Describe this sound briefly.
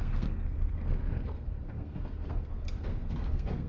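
Steady low rumble of wind and water around a small fishing boat at sea, with a few light clicks and knocks.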